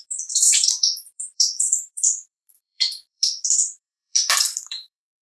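Ghee melting into hot oil in a pressure cooker, giving faint, irregular crackling and spitting, with one fuller crackle about four and a half seconds in.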